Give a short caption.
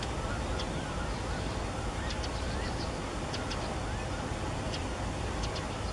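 A flock of gulls calling in flight: many short, harsh, arched calls overlapping.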